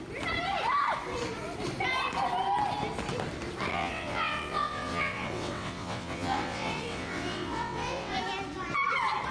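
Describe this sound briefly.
A group of children's voices calling and shouting over one another during an active tag game, in scattered short bursts.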